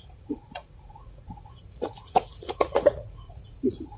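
Small clicks and taps of hands packing pieces of marinated chicken into a green bamboo tube, with a quick run of sharp taps about two to three seconds in.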